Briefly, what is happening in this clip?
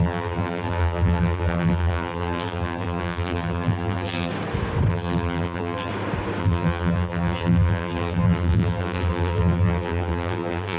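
Steady high-pitched insect trilling: a rapidly pulsing chirp and a continuous high tone running together, with irregular low rumbles underneath.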